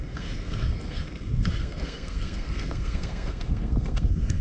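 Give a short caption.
Strong wind buffeting the microphone: a low, uneven rumble that rises and falls in gusts, with a few faint clicks.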